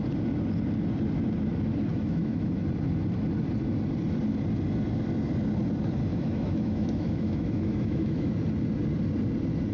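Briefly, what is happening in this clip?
Jet airliner cabin noise on approach to land, heard from a window seat beside the engine: a steady deep rumble of engines and airflow with a low hum running through it.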